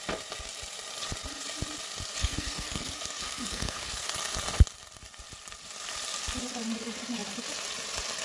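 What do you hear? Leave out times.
Diced chicken breast sizzling in hot oil as the pieces are dropped one by one into a stainless steel pot, with many small knocks among the sizzle.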